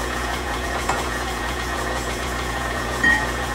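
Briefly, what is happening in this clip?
Tilt-head stand mixer running steadily on low speed, its beater working butter chunks into a dry flour, oat and sugar mix to a crumbly texture.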